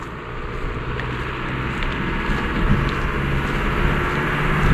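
A car approaching on the road, its tyre and engine noise growing steadily louder.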